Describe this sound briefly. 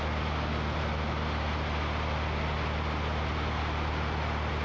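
Steady drone of a small aircraft's engine in flight: an unchanging low hum with a few steady tones under a constant rushing noise.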